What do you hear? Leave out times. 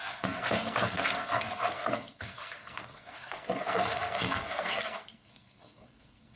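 A wire balloon whisk beating flour into a wet batter in a plastic mixing bowl: quick, continuous scraping and sloshing.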